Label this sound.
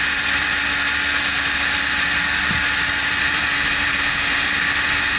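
cordless drill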